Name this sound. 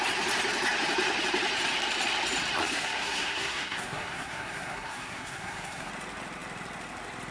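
rail trolley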